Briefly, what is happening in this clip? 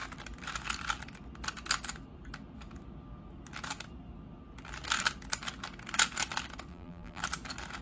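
Old Diansheng 3x3 Rubik's-type cube being solved fast: its plastic layers clack and click in rapid bursts of turns, broken by short pauses between sequences.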